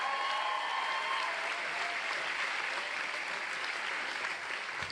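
Large crowd applauding, with cheering voices over the first second or so.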